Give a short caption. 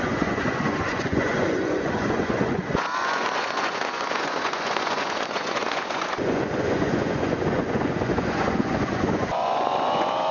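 Honda Z50-type mini bike's small single-cylinder four-stroke engine running under way.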